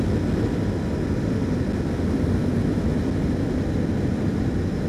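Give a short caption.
Royal Enfield Continental GT 650's parallel-twin engine running at a steady cruise, heard with steady wind rush as the motorcycle rides along.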